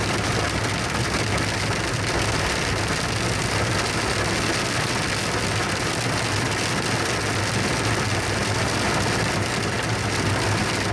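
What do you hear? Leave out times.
Heavy rain mixed with hail pelting a car's roof and windshield, heard from inside the car as a loud, steady, dense hiss.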